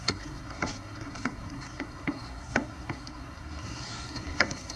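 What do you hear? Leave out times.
Hex key turning the rear brake caliper's mounting bolts on a Sur Ron Light Bee.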